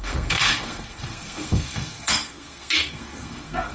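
Handling noises as the canvas tent is fastened to the motorcycle: three sharp clacks of its fittings, one about half a second in and two more just after two seconds, with a few soft knocks between.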